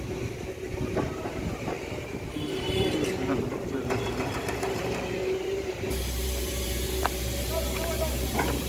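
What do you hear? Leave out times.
Hydraulic excavator working on a building demolition: a steady engine drone with a whine, broken by scattered knocks and crunches of concrete being broken.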